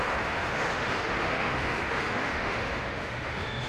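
Audience applauding, an even clapping that fades slightly toward the end.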